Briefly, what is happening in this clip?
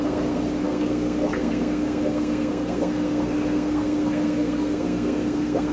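Aquarium filter running: a steady trickle of water over a constant hum.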